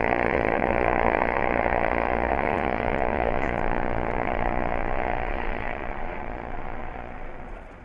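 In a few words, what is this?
vehicle engine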